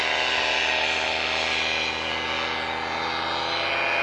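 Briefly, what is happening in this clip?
Radio-controlled scale model of a Cessna 400 Corvalis in flight, its motor and propeller running steadily.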